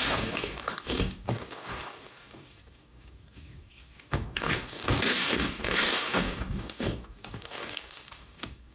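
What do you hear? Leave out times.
Hands stretching, folding and pressing a large soft glitter slime.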